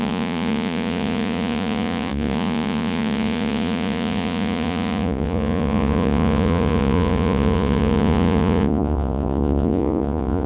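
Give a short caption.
A tuned performance car accelerating hard through the gears in a street race.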